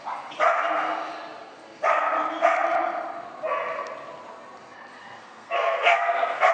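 Dog barking repeatedly in short clusters, each bark echoing in the indoor arena.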